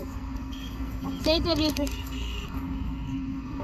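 A person's voice briefly, about one and a half seconds in, over a steady low hum and rumble.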